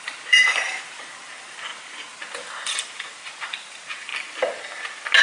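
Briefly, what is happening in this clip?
Metal fork clinking and scraping against a plate of food.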